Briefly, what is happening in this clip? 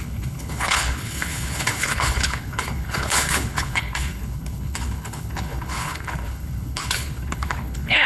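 Paper handling: sticky notes peeled off a sheet of paper and stacked, with scattered small rustles and clicks.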